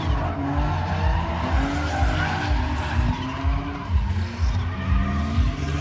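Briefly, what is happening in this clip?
Drift cars sliding sideways, their engines revving up and down over and over while the tyres screech and smoke against the asphalt.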